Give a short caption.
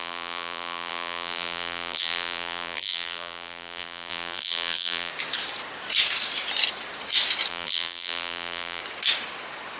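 Scissors snipping leaves off a potted spinach plant.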